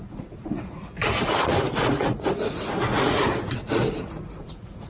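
Rustling and scraping as a beagle climbs up and paws at a wooden crate lined with a blanket, with a few sharp knocks about four seconds in.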